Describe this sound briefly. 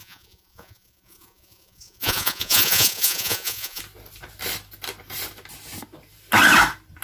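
Electric food processor blending.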